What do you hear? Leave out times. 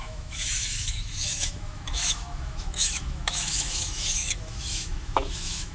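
A hand rubbing grit around the inside of a mortar (kundi) mould, a gritty scraping in short, uneven strokes, with a few sharp clicks between them.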